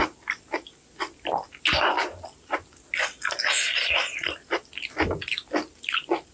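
Close-miked eating of kimchi sujebi: wet chewing of soft dough pieces with many short mouth clicks, and a couple of longer slurps of broth, the longest about three seconds in.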